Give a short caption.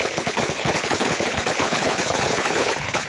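Sustained automatic gunfire: many rapid shots from rifles overlapping with no pause, starting abruptly and keeping up throughout.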